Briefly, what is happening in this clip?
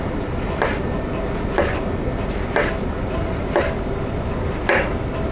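Kitchen knife slicing a raw artichoke as thinly as possible on a wooden cutting board.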